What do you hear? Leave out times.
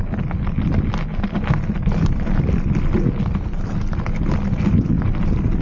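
Mountain bike being ridden over rough trail: steady wind buffeting on the microphone, with a dense run of clicks and rattles from the bike and its tyres over the ground.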